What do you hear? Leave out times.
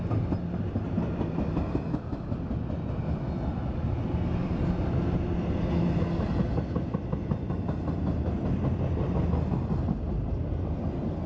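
Double-stack intermodal freight train rolling past at close range: a steady rumble of steel wheels on rail with rhythmic clacking.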